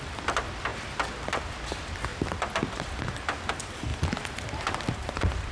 raindrops, time, repetition, as a fire sound